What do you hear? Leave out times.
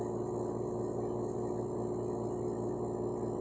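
A steady hum of several fixed pitches, strongest in the low-middle range, with no change and no separate events.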